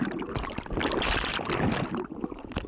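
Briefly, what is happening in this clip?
Churning, gurgling water and bubbles heard through an underwater camera's microphone, irregular and crackly throughout.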